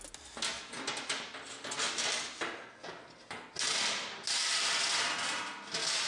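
Aluminium diamond tread plate being handled and fitted into a tubular steel chassis: a run of clanks and knocks, then longer metallic scraping sounds in the second half as the sheet is worked into place.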